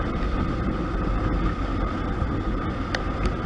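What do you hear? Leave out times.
KTM RC 200 motorcycle being ridden at a steady speed, heard from on board: wind buffeting the microphone with a heavy low rumble over the engine's steady running, with a steady high tone throughout.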